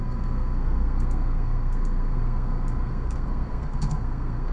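A few sharp clicks at the computer, roughly one a second, over a steady low electrical hum with a faint high whine.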